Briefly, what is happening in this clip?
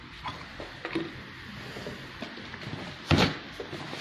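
Knocks and clunks from an industrial sewing machine head and its table being handled.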